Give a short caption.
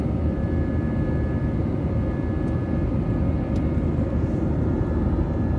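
Cabin noise by the window of an Airbus A320 climbing out after takeoff: the steady rush of airflow and its IAE V2500 turbofan engines, with several steady whining tones over it.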